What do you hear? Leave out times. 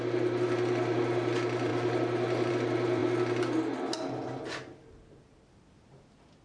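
Wood lathe running with a steady motor hum while a turning tool cuts and scrapes the spinning zebrawood horn blank.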